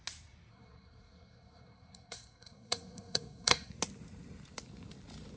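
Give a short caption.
Wood fire crackling in a fire pit.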